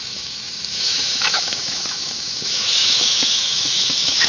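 Wet raw chicken pieces dropped into a kadai of hot fried masala, sizzling. The sizzle starts about a second in and grows louder near the middle as more pieces go in, with a few light knocks.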